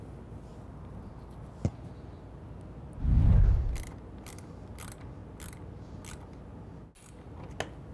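A low whoosh swells and fades just before three and a half seconds in, then a wrench ratchets in about five evenly spaced clicks, a little under two a second, tightening an M5 lock nut on a soft-top frame bow; a single click comes before and another after.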